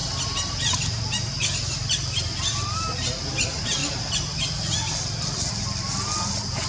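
Outdoor forest ambience: a steady high-pitched drone with quick chirps about twice a second and three short gliding whistles, over a low steady rumble.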